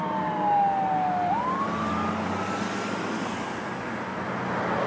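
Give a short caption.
Fire engine siren wailing.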